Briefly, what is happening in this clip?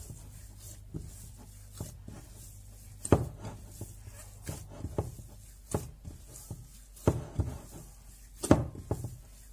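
Hands kneading semolina bread dough in a glass bowl: soft rubbing and squishing.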